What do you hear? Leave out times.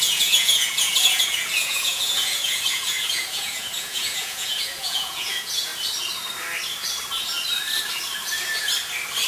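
Small birds chirping and twittering in a dense, continuous chorus.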